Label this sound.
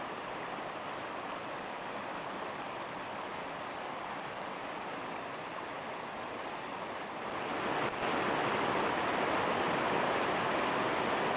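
creek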